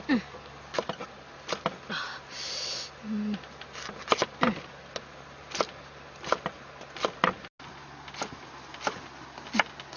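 A steel cleaver chopping pineapple on a wooden stump chopping block: sharp, unevenly spaced knocks of the blade through the fruit into the wood, about two a second.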